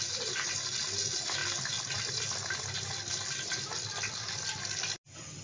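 Broth boiling hard in an aluminium pot, bubbling and spattering. A little over four and a half seconds in it cuts off abruptly, replaced by a quieter steady hiss.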